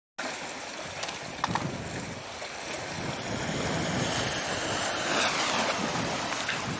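About a second of dead silence, then steady wind noise on the microphone mixed with the wash of the sea, with a couple of sharp clicks about a second in.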